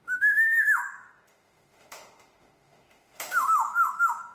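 African grey parrot whistling: one held whistle that drops off sharply, a short click, then three or four quick falling whistle notes near the end, with its wings flapping.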